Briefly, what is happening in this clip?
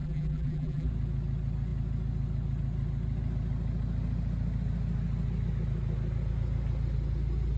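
2022 Subaru WRX's turbocharged flat-four idling steadily through an ETS turbo-back exhaust, a deep, even burble out of the quad tips.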